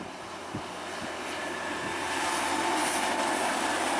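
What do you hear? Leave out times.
Mermec TIPO4 track-measuring vehicle running past on the rails.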